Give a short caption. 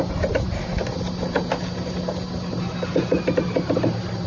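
Screwdriver working screws out of a CRT television's plastic back cover: scattered small clicks and scrapes of metal on plastic.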